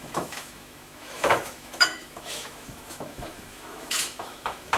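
Small handling sounds at a table: papers being passed over and rustling, a few light knocks, and a brief ringing clink about one and a half seconds in.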